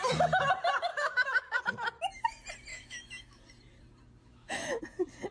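People laughing: a stretch of laughter at the start, a quieter gap after the picture changes, then more laughter near the end.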